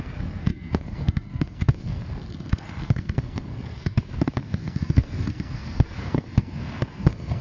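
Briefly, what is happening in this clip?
Fireworks display: aerial shells bursting.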